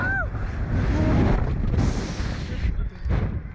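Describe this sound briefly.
Wind rushing and buffeting the microphone as the riders are flung up and down on a SlingShot reverse-bungee ride.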